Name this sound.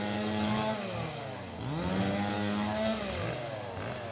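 chainsaw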